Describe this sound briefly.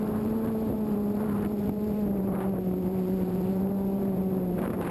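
QAV500 quadcopter's brushless motors and propellers buzzing steadily in flight, heard from the onboard camera.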